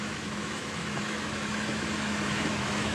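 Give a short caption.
Diesel farm tractor engine running steadily as the tractor drives past towing a trailer over gravel.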